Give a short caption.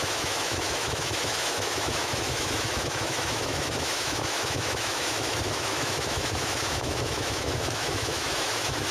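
Steady wind buffeting the microphone over rushing water, from a boat moving across open water.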